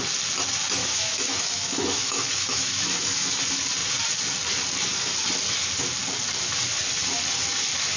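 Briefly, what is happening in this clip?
Onions and tomatoes sizzling in hot oil in a kadai, with a metal spatula scraping and clicking against the pan as they are stirred.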